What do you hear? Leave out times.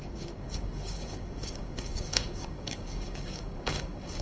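A deck of tarot cards shuffled by hand: soft, irregular clicks and flicks of cards slipping against each other.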